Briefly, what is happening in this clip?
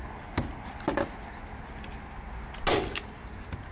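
A staple gun firing a staple into a wooden frame strip.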